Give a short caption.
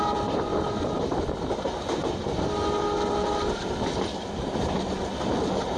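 Running noise of a train heard from a coach window: steady wheel-on-rail rumble and clatter.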